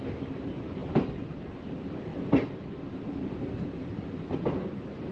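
Passenger train rolling slowly along a station platform, heard from its open doorway. A steady rumble runs throughout, broken by three sharp clacks as the wheels cross rail joints.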